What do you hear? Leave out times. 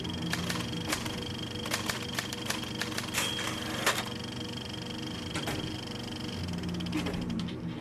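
Typewriter keys clacking in irregular strikes.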